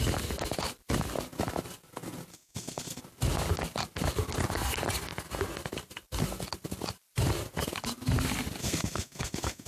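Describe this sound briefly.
Rolling pin rolling out a paneer-stuffed kulcha: a rumble of the pin over the dough with irregular light knocks and taps of the pin and hand on the counter.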